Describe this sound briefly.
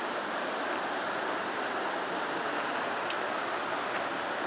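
Steady rush of a mountain creek's flowing water.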